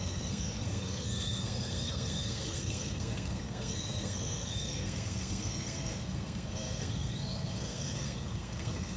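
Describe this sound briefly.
Small electric winch motors of an RC crawler crane whining faintly, the high pitch wavering up and down as the bucket is worked, over a low steady hum.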